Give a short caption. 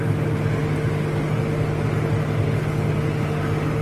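Steady low hum over an even hiss from the pumps and equipment running a reef aquarium.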